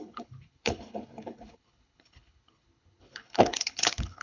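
A few light clicks of trading cards being tapped and set down, then, after a short pause, the plastic wrapper of a trading-card pack crinkling loudly in the hands as it is picked up to be opened, about three and a half seconds in.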